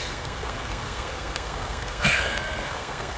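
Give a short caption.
A steady hiss, with a few brief scrapes and rustles as a twig is worked into a tarantula burrow in dry soil and pine-needle litter.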